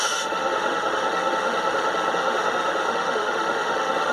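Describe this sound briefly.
Simulated diesel truck engine sound from an RC model truck's sound module.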